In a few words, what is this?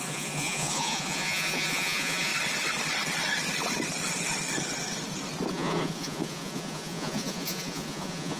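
fishing reel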